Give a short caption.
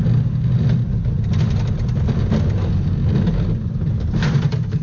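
Mack Wild Mouse coaster car running along its steel track.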